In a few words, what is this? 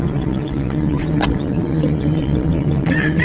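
rooster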